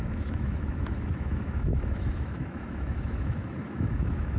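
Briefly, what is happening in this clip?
Low rumble of wind buffeting the microphone, with a vehicle's engine running, heard from the open window of the vehicle.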